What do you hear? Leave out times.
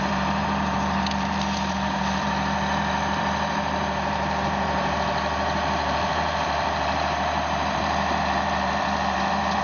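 Allis-Chalmers HD11 crawler dozer's diesel engine running steadily under load while pushing brush.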